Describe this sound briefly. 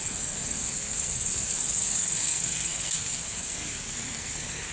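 Road traffic on a rain-wet street: cars and motorcycles going past in a steady mix of engine rumble and high hiss.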